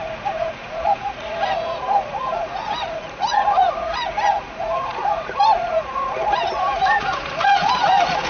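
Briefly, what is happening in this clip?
A flock of tundra swans calling continuously, many soft, bugling honks overlapping.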